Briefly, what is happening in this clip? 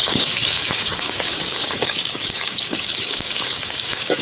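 Sliced onions sizzling in hot oil in a metal kadai, a steady frying hiss, with scattered clicks and scrapes from a metal ladle stirring them.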